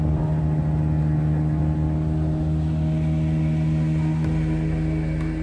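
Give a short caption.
Speedboat engine running steadily at speed, a constant low drone, over the rush of wind and water as the boat moves.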